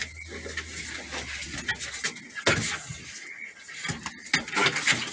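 Two Border Collie puppies play-fighting: short growls and yips with their paws scuffing on wooden deck boards, loudest about two seconds in and again near the end.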